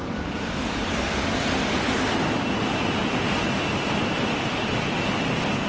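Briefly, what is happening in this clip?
Hitachi Class 395 Javelin electric multiple units running through a station.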